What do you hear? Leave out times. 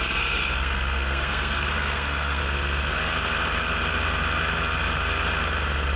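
Paramotor engine and propeller running steadily in flight under a strong, even rush of air noise. The engine's pitch wavers slightly now and then.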